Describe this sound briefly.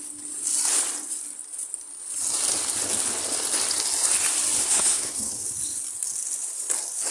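Tall grass and reeds rustling and brushing right against the camera as someone pushes through them, in loud, uneven swishes.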